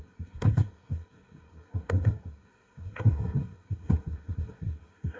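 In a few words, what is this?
computer keyboard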